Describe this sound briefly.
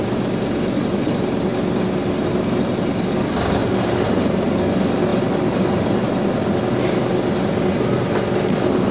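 Bus engine running, heard from inside the passenger saloon as a steady low drone.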